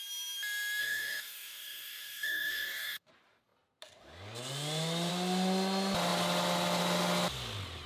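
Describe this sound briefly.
Bosch trim router running as it cuts the edge of a hardwood end-grain cutting board: a steady high whine that shifts in pitch a few times.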